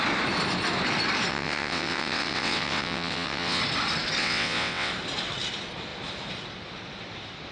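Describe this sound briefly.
Container freight wagons rolling past on the track, a steady loud rush of wheels on rail.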